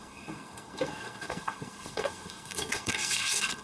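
Light clicks and knocks of a plastic stamping platform being handled and set in place over an alignment template: a few separate taps, the sharpest about three seconds in.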